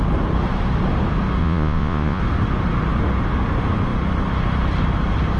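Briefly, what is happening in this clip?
Motorbike engine running at a steady speed during a ride, a low, even drone.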